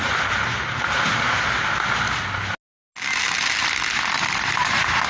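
Fireworks hissing and crackling. After a brief complete silence about two and a half seconds in, ground fountain fireworks give a dense, rapid crackle.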